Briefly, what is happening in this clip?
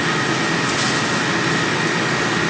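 Steady hum and whir of running kitchen machinery, even throughout, with a few short clicks over it.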